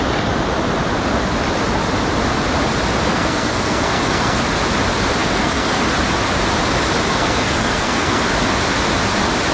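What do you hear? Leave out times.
Fast mountain stream rushing down a stone-walled channel over small cascades: a steady, loud rush of whitewater.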